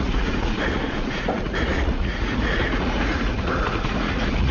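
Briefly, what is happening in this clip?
Pivot Firebird enduro mountain bike riding downhill on a dirt singletrack: tyres rumbling over the trail and the bike rattling.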